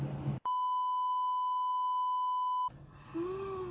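Censor bleep: a steady pure beep at about 1 kHz, lasting a little over two seconds and cutting in and out sharply, laid over a phone recording made in a storm. Before it there is rushing wind noise on the microphone, and near the end a woman's drawn-out cry begins.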